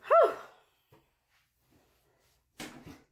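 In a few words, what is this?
door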